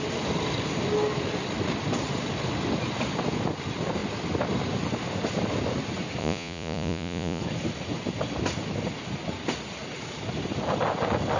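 Passenger train running along the rails, heard from an open carriage window: a steady rumble of wheels and coaches with a few sharp clicks. Near the end it grows louder and harsher as the wheels begin to squeal on a curve.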